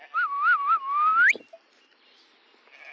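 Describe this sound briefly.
Flock of sheep bleating.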